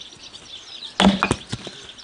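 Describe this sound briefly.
An axe splitting firewood on a wooden chopping stump.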